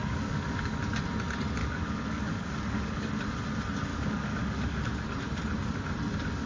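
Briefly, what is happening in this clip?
Model railway goods train of flat wagons and a brake van running along the track: a steady rattling rumble of small wheels on rail, with light scattered clicks and a faint steady high whine.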